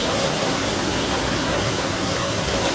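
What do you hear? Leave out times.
Asphalt paver's diesel engine and spreading gear running steadily: a loud, constant machine noise with a steady hum that does not change.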